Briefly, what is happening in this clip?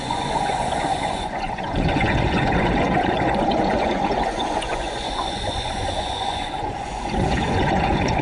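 Scuba regulator exhaust bubbling underwater as a diver breathes.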